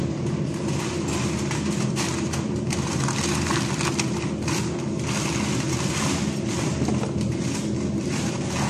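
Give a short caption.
Aluminium foil crinkling and crackling as it is handled, pressed and crimped over a baking dish.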